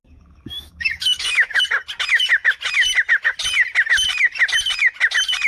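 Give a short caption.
Female grey francolin calling.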